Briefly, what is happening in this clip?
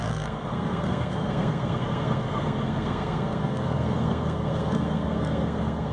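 Scania OmniCity city bus heard from inside while under way: the diesel engine's steady low rumble mixed with road noise.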